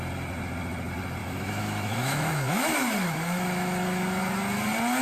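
Turbocharged 1260 cc Kawasaki KZ four-cylinder drag bike engine with mechanical fuel injection, idling steadily, then revved in two quick blips about one and a half seconds in. It settles at a higher, steady speed and rises again near the end.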